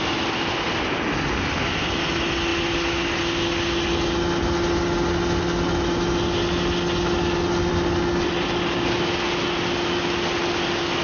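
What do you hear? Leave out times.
Comer 50cc single-cylinder two-stroke kart engine at racing revs, heard from the driver's seat over a steady rush of wind and road noise.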